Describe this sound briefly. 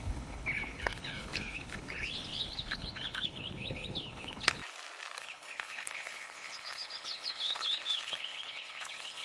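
Songbirds singing in woodland.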